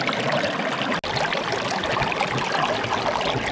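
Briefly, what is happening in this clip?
Shallow creek water running and trickling over rocks, heard close up, with water flowing around a hand held in the current.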